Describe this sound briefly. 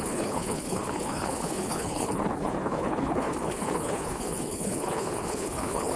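Wind buffeting the microphone of an electric bike in motion, a steady rushing noise with tyre and drive rumble underneath.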